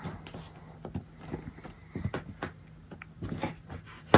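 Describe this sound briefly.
A cat plays with a wand toy on carpet, making faint scattered rustles and light taps from its paws and the toy's string.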